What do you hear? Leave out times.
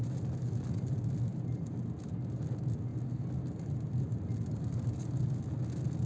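Mazda 3 driving in heavy rain, heard from inside the cabin: a steady low rumble of the car on the road, with rain hitting the car's body.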